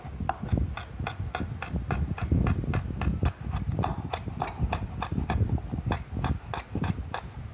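Kitchen knife chopping green chillies on a wooden cutting board: steady knocks of the blade on the wood, about four a second.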